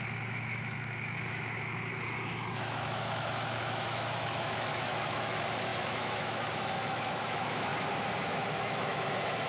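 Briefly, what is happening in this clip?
Tractor engine and tractor-drawn Vishavkarma-741 straw reaper running steadily, the reaper cutting and chopping wheat stubble into straw and blowing it into the trolley.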